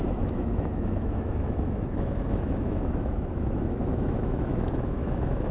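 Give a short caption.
Honda Africa Twin 750's V-twin engine running steadily at cruising speed, mixed with wind rushing over the helmet-mounted microphone.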